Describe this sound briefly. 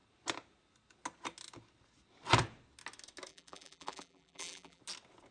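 Steel wrenches clicking and scraping on the nut and cast body of a 1930s Syntron electric hammer.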